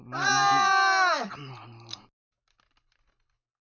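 A man's voice gives one long, drawn-out vocal sound, a held note lasting about two seconds that trails off, then almost nothing.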